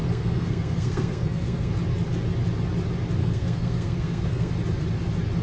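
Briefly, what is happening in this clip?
A steady low hum, with a few faint light knocks from a wooden spurtle scooping creamy pasta out of the pot onto a plate.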